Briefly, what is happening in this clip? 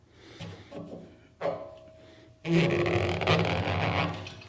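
Rubber hand grip squeaking and squelching as it is twisted and forced onto the cement mixer's steel handle tube, with a few light knocks.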